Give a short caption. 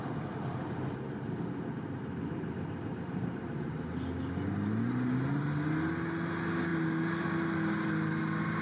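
Off-road engines working in mud, a steady noisy drone.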